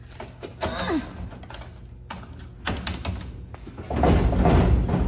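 Buttons pressed on a snack vending machine's keypad: a few short clicks and thunks, then, about four seconds in, a loud noisy clatter lasting over a second.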